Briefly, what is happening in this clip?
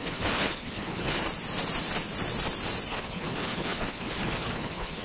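Gravity-feed airbrush spraying paint.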